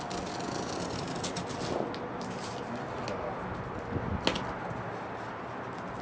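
Cardboard and plastic-bagged parts rustling and knocking as hands work at a taped cardboard sleeve inside a parts box, with one sharp click a little past four seconds in. Steady wind noise on the microphone underneath.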